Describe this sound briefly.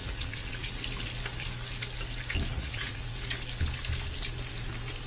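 Bathroom sink faucet running a steady stream into the basin while hands rub a bar of soap under it, with many small wet splashes.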